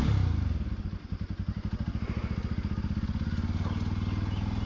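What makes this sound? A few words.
motorcycle engine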